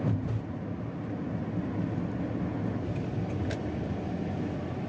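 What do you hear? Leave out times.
Steady road and engine rumble inside a moving car.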